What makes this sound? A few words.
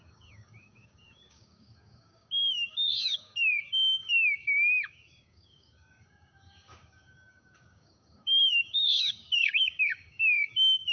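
magpie-robin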